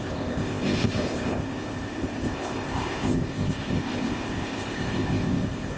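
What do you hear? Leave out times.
A long train of SNCF passenger coaches passing close by, its wheels rumbling and clattering over the rail joints.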